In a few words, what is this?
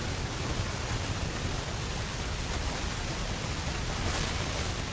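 background noise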